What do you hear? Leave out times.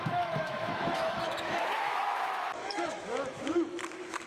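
Live game sound from a basketball court: a ball dribbling on the hardwood floor amid indistinct voices in a large arena, switching abruptly several times as the footage jumps between plays.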